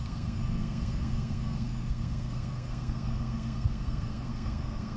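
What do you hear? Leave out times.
Distant Norfolk Southern and Canadian Pacific diesel locomotives approaching at the head of a freight train: a low, steady engine rumble.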